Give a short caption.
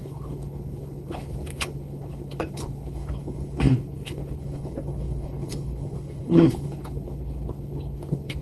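Close-miked chewing of crispy fried fish and rice, with many short crisp crunches and wet mouth clicks.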